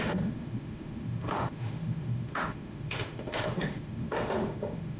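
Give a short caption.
Plastic LEGO bricks clicking and tapping as the top of a LEGO candy machine is handled, small candies are dropped into its hopper and the roof plates are pressed back on. About ten separate sharp clicks.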